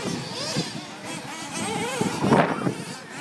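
Several 1/8-scale nitro RC buggies' small glow-fuel engines whining and revving up and down as the cars race round the track, with a louder surge about two and a half seconds in.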